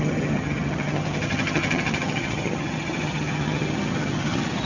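A motor running steadily, an even drone that carries on without a break.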